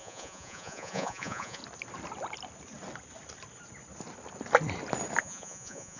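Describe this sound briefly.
Water sloshing and dripping as a wire-mesh fish trap is lifted out of shallow floodwater, with scattered light clicks and knocks from the mesh and one sharper knock late on.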